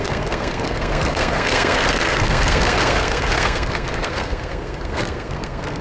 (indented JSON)
{
  "title": "Športni park, Nova Gorica, Slovenija - Ena vrečka vetra in smeti za ob tenisu",
  "date": "2017-06-07 13:03:00",
  "description": "A trash bag having fun with the wind.",
  "latitude": "45.96",
  "longitude": "13.64",
  "altitude": "90",
  "timezone": "Europe/Ljubljana"
}